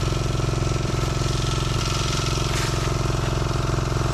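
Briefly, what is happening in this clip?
A small engine running steadily at an even pitch.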